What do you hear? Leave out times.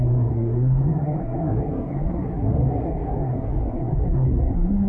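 BMW 330's straight-six engine heard from inside the cabin, revving up and falling back again and again while drifting.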